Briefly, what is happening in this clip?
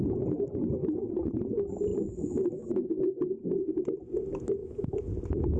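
Muffled underwater sound of a scuba diver's regulator.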